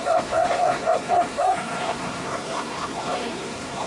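Rushing water of a river cascade over rocks, with high-pitched human voices shouting over it: a quick run of short repeated calls, about four a second, then scattered shouts.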